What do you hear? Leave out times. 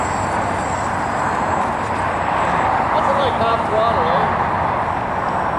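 Small RC flying wing's 2000KV 8-gram electric motor and 5x4 propeller whining as it flies. It sits under a steady wash of outdoor noise.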